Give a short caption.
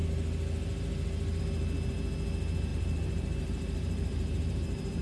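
Tour helicopter in flight, heard from inside the cabin: a loud, steady drone of rotor and engine with a constant hum.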